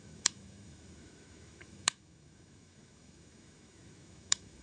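Antique double-action top-break revolver, a Belgian copy of an 1880s Smith & Wesson .38, being worked by hand. Its hammer and action give three sharp metallic clicks about two seconds apart, with a fainter click just before the second.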